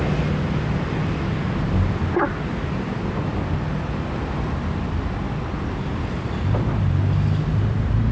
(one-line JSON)
{"title": "大學公園, Taipei City - Traffic and Frog sound", "date": "2015-07-02 20:10:00", "description": "Traffic Sound, Frog sound, in the park\nZoom H2n MS+XY", "latitude": "25.02", "longitude": "121.53", "altitude": "16", "timezone": "Asia/Taipei"}